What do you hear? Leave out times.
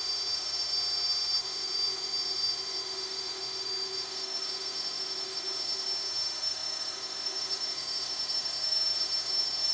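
DeWalt compact router spindle on a LowRider CNC running steadily as the machine mills, a high whine over the cutting noise.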